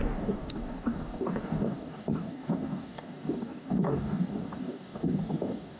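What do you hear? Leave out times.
Knocks and rustling of a landing net and tackle being handled in a plastic fishing kayak, irregular and uneven.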